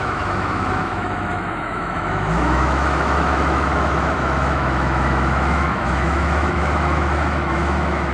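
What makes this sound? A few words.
wheel loader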